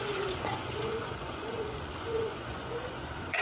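Canned butter beans and their liquid poured into a pan, with two sharp knocks against the pan near the end. A low hooting tone repeats about twice a second.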